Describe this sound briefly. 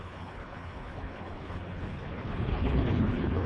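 A motor passing by.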